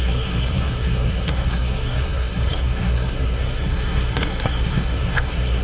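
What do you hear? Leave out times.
A few sharp metal clicks.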